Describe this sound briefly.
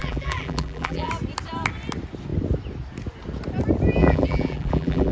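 Spectators and players shouting and cheering during a youth baseball play, in high, excited voices with no clear words.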